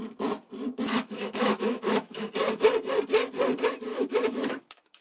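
Hand saw cutting through 30 mm PVC pipe with quick, even back-and-forth strokes, about four or five a second, stopping shortly before the end.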